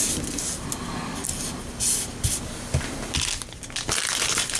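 Crinkling and rustling with scattered light clicks as small things are handled on a workbench, including a sharp click about halfway through and a quick run of clicks near the end.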